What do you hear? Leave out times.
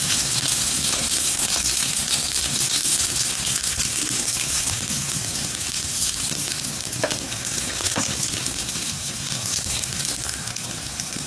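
Chicken strips sizzling on a flat griddle pan: a steady frying hiss full of small spitting pops, swelling louder a few times.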